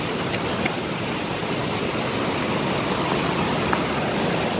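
Steady rushing background noise with a few faint clicks.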